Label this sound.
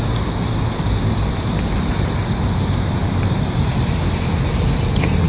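ambient noise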